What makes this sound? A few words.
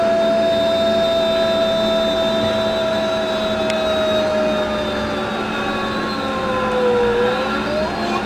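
commentator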